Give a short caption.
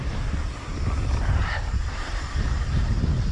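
Wind rushing over an action camera's microphone on a fast downhill mountain-bike run, with the tyres rolling over loose dirt and the bike rattling over bumps.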